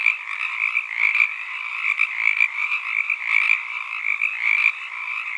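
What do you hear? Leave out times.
A dense chorus of frogs, many overlapping croaking calls going on without a break.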